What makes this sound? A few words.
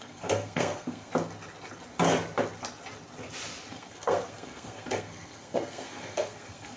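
spatula stirring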